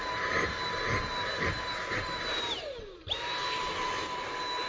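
Dyson V7 cordless stick vacuum with a crevice tool running with a steady high motor whine. A little under 3 seconds in, the trigger is released and the whine falls away as the motor winds down. About half a second later it cuts sharply back in at full speed.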